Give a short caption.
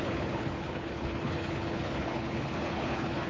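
Honda ST1300's V4 engine idling steadily, with an unchanging hum.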